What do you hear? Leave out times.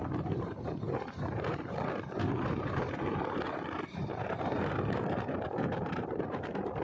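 Motorcycle ride: a steady, uneven rumble of wind buffeting the microphone over the running engine and road noise.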